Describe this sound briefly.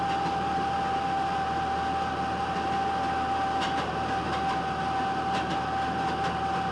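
Rail motorcar (track speeder) running along the rails.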